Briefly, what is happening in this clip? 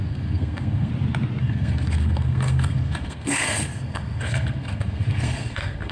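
Fingers working at a tight paperboard cosmetics carton, trying to open it: faint scattered taps and card scrapes.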